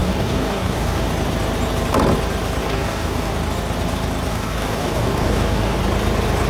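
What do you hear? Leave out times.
Isuzu Giga heavy truck's diesel engine idling steadily.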